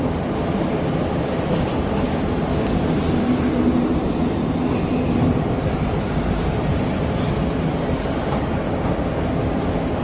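Inside a diesel train carriage, the steady rumble of the train running along the track, with a brief high squeal about four and a half seconds in.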